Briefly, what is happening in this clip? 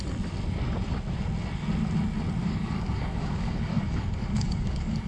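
Wind buffeting the microphone: a loud, steady low rumble with a few faint clicks.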